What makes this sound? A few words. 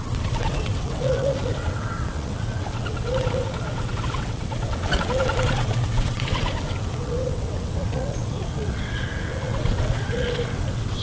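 dove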